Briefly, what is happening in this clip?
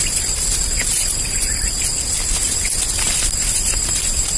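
Weeds being pulled out of the soil by hand around an oil palm's base: irregular small snaps, crackles and rustles of roots and dry leaf litter. A steady high-pitched insect drone runs underneath.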